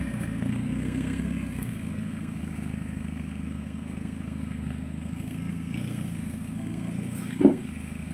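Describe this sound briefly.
Isuzu 4x4 pickup laden with oil palm fruit bunches, its engine revving up and down in swells as it works through mud, settling to a steadier, quieter run between.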